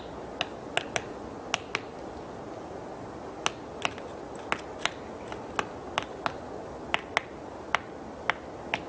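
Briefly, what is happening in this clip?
Woodpecker pecking at wood.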